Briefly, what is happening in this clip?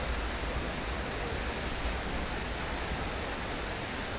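Steady wash of splashing from many swimmers doing front crawl in a large indoor pool, blended into one even noise.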